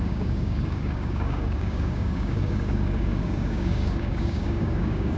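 Neoplan AN440LF-ETB electric trolley bus driving slowly past, a steady low rumble of its tyres and running gear.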